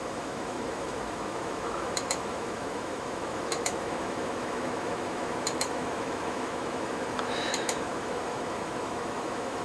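Computer mouse clicking, mostly as quick double clicks about every two seconds, over a steady faint hiss of room tone.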